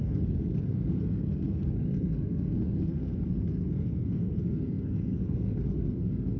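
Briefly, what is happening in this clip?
Boeing 737-800's CFM56-7B turbofan engines at takeoff power, heard from inside the cabin as a loud, steady low rumble during the takeoff roll.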